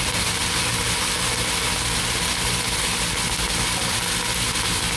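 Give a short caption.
Chopped spinach and carrots sizzling gently in oil in an enamelled pot.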